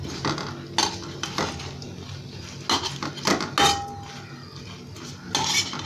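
A steel spoon knocking and scraping against a frying pan while turning whole small brinjals frying in oil: about five short clinks, one a little past the middle ringing briefly.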